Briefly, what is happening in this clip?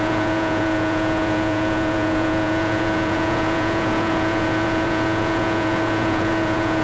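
Motor and propeller of a radio-controlled powered glider running steadily in flight, a constant whine over rushing air.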